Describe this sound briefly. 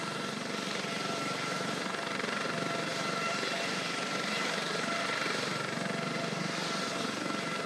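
Eurocopter AS 365 N2 Dauphin helicopter with its twin Turbomeca Arriel turboshaft engines running, rotors turning, with a steady high whine over the rotor noise.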